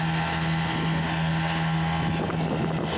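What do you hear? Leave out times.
The engines of a small fibre fishing boat running steadily under way, a continuous even drone.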